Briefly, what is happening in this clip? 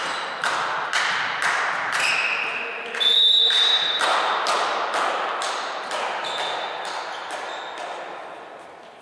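Volleyballs bouncing and being struck, each thud echoing through a large sports hall, over a wash of players' voices.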